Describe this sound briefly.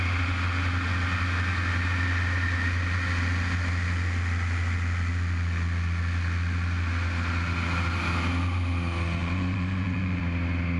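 Lycoming piston engine and propeller of an aerobatic monoplane running steadily in flight, a deep even drone.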